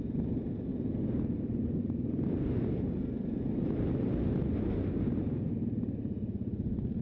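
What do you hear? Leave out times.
Yamaha ATV's single-cylinder engine running steadily and loudly as the quad rides over a rough, rocky trail.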